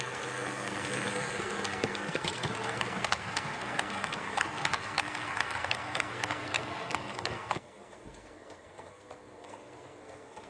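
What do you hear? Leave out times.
OO gauge Oxford Rail GER N7 model tank locomotive and its coaches running on a model railway: the electric motor gives a steady whirring hum and the wheels click and rattle over the track, growing louder as the train comes closer.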